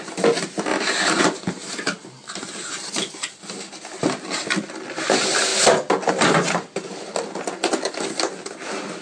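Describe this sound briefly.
Cardboard packaging being handled: a printed box sleeve is worked off and the inner cardboard box slid out, with irregular scraping and rustling of cardboard and a few sharper knocks.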